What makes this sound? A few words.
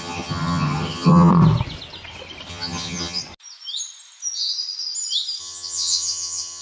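swan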